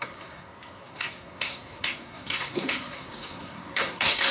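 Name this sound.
hammer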